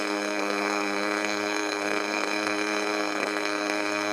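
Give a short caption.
Small model-aircraft glow-fuel engine running steadily and loudly.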